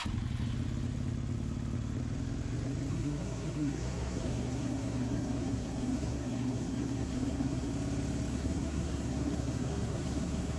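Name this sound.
motorcycle engine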